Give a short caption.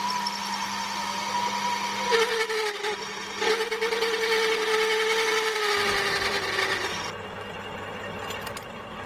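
A small metal lathe runs while a 16 mm twist drill in the tailstock cuts into the spinning metal part, with a wavering whine over the cutting noise.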